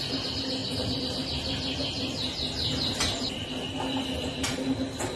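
White-rumped shama giving a continuous high-pitched trill that ripples rapidly and then settles into a steady high note. From about halfway on, a few sharp clicks come from a hand handling the bird cage.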